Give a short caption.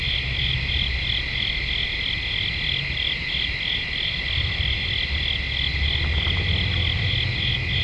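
Night-time insect chorus of crickets and katydids.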